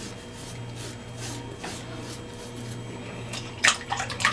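Gillette Mach 3 three-blade razor scraping over stubble in short, soft strokes, about two a second, shaving with the grain. About four seconds in, a few quick sharp clicks.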